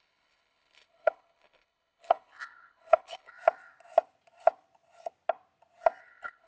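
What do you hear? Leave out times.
Cleaver chopping garlic on a wooden cutting board.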